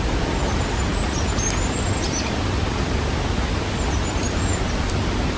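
Small songbirds calling in the treetops: a few groups of faint, very high-pitched, thin chirps with short pitch slides, about a second in, around two seconds, and again around four and a half seconds, over a quiet, steady forest background.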